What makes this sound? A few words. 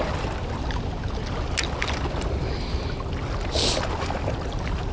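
waves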